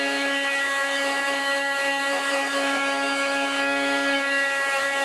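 Bosch AdvancedMulti 18 cordless multi-tool with its delta sanding attachment running at a steady, even whine while sanding the edge of a small wooden block.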